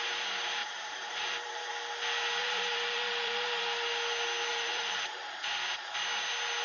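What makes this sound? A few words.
CNC router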